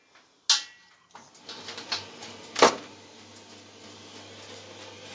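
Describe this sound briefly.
Simpson clothes dryer being switched on: a few clicks.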